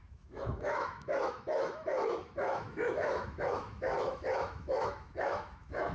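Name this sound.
puppy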